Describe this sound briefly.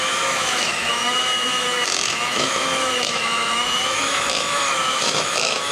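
Electric hand mixer running steadily, its beaters whipping a thick cream cheese and powdered sugar filling in a bowl. The motor whine wavers slightly in pitch as the load on the beaters changes.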